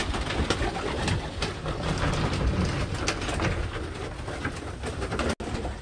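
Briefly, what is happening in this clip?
A flock of racing pigeons feeding at a grain trough in a small loft: many small clicks of pecking and wing flutters, with low cooing.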